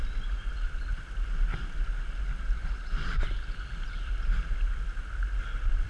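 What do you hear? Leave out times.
River water gurgling and lapping around a camera carried along by the current, over a steady low rumble, with scattered knocks and splashes.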